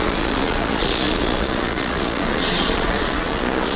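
A marker drawing a row of small circles on a whiteboard: a run of short, high scratchy strokes of the felt tip on the board, about two a second.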